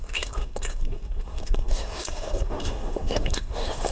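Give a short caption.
Close-miked eating: chewing and crunching of fried potato cubes and gnawing on a braised pork trotter, with many irregular sharp mouth clicks.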